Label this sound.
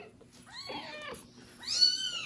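kitten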